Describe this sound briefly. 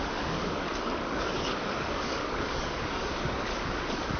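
Shallow river water running and rippling steadily, with some wind on the microphone. A few sharp clicks and taps break through.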